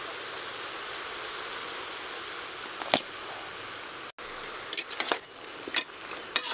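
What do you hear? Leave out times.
Vegetables sizzling as they are stir-fried in an aluminium pot, with a metal ladle scraping and knocking against the pot side throughout.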